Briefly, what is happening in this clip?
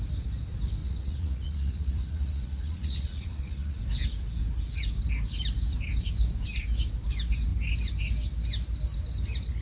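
Rural outdoor ambience: birds chirping on and off over a steady, high, even ticking and a low steady rumble.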